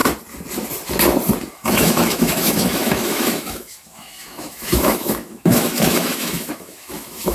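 Foam packing peanuts rustling in a cardboard box as hands dig through them, in irregular stretches with a short lull midway.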